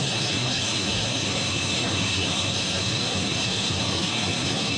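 Steady machine-shop noise: an even, loud hiss with a faint hum beneath it, unchanging throughout.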